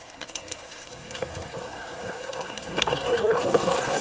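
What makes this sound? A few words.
scuba bubbles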